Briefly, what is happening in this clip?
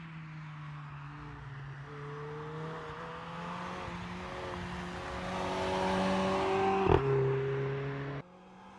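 Mercedes-AMG CLA 45's turbocharged four-cylinder engine pulling hard on a track, its note climbing.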